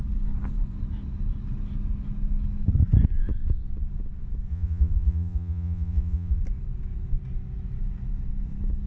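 Car driving on the road, heard from inside the cabin: a steady engine drone with road rumble. There is a short louder knock about three seconds in.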